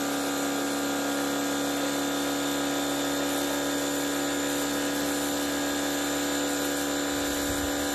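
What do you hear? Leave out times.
Ryobi electric pressure washer's motor and pump running at full speed, one steady pitch with a whine, the water jet spraying with a constant hiss.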